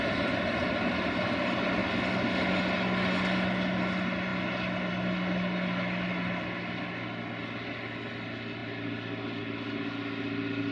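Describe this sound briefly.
Freight train of tank wagons rolling past, a steady rumble of wheels on rail that fades as the train draws away.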